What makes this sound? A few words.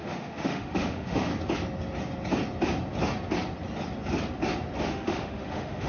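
freight train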